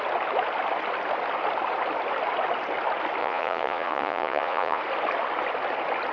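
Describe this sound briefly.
Shallow stream running over rocks: a steady, even rush of water with no pauses or changes.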